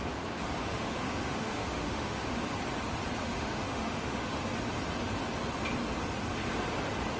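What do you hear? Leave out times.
Steady industrial din in a large steel workshop hall: continuous machinery and ventilation noise, even in level throughout, with no distinct impacts.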